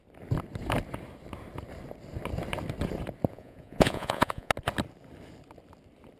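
Close-up handling noise from a rain jacket and fishing gear: rustling for a few seconds, then a cluster of sharp clicks and knocks about halfway through.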